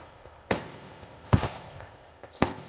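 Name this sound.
fireworks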